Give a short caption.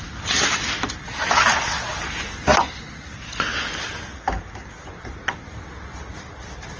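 Scattered handling noises: rustling and a few light clicks.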